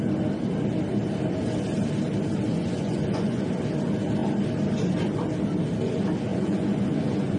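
Steady rushing noise of commercial gas wok burners and the kitchen extraction hood running, with a few faint clinks of a metal ladle against a wok.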